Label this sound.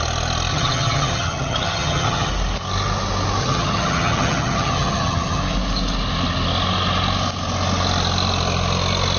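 diesel engine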